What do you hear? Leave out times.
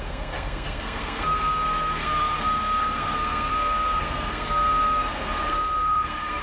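A heavy rotator tow truck's diesel engine running steadily.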